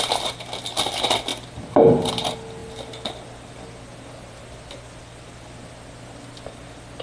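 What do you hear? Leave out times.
A cardboard hanger box of trading cards being opened and the plastic wrapper around the card stack crinkled and torn off, with many small crackles.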